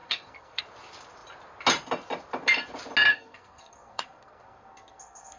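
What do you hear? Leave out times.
Hand hammer blows on hot leaf-spring steel at the anvil, driving a punch into the axe blank to open the eye.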